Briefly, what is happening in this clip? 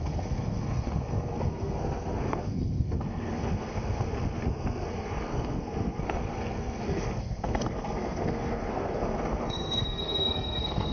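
Wind rushing over the microphone and the rumble and rattle of a Specialized Stumpjumper mountain bike rolling fast over a dirt trail on 2.8-inch plus tyres.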